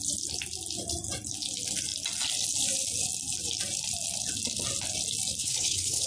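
Aloo tikkis coated in gram-flour batter deep-frying in hot oil: a steady, even sizzle with faint scattered crackles.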